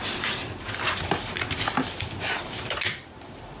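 Cardstock flaps of a paper mini-album page rustling and sliding against each other as they are folded and handled, binding a little, with a sharp click about three seconds in as a flap comes shut.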